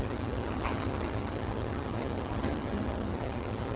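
A few faint, sharp clicks of clecos being set with cleco pliers in an aluminium trim tab, over a steady fan-like hum.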